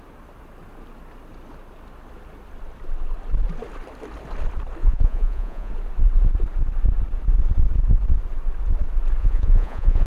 water, port andratx
sea-water near the harbour of port andratx